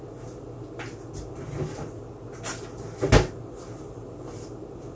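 Kitchen cupboard door shut with a single thump about three seconds in, after a couple of light clicks and knocks.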